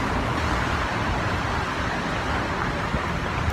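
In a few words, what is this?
wind noise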